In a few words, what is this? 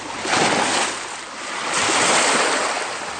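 waves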